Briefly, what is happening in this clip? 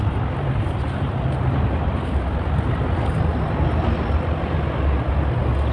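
Wind buffeting the microphone: a steady rushing noise with a gusty low rumble that swells and fades.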